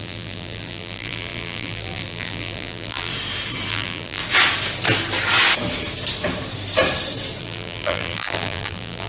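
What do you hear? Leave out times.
Hands working a raw crab over a plastic sheet, prising off its shell and clearing out the insides: irregular wet crackling with scattered sharper clicks and snaps.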